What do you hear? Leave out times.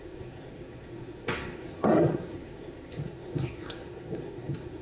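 Light clicks and taps of a drinking glass being handled on a table.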